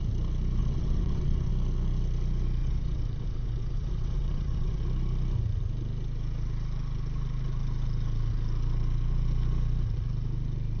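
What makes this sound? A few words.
motorcycle engine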